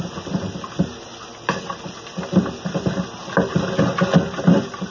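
Wooden spoon stirring a thick ricotta, spinach and mushroom filling in a stainless steel mixing bowl: a run of irregular soft knocks of the spoon against the bowl and the mix, growing quicker and denser after about two seconds.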